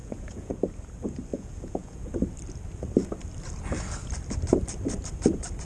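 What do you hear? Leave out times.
Small waves slapping irregularly against a kayak hull while a baitcasting reel is cranked in against a fighting fish.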